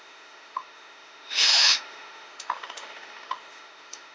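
A short, sharp breath about one and a half seconds in, followed by a few faint light clicks as a silicone makeup pad is dabbed against the skin.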